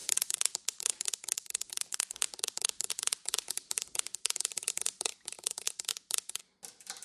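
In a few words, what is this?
fingernail tapping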